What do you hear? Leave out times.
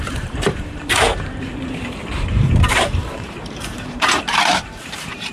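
A series of short scraping strokes, five or six of them at uneven intervals.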